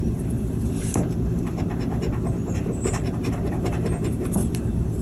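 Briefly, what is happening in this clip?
A coin scraping the scratch-off coating from a paper lottery ticket.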